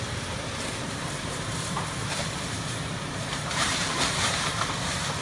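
Tracked excavator's diesel engine running steadily under load as it tears through a wood-framed house. Cracking and crashing of breaking wood and debris come now and then, most densely about three and a half seconds in.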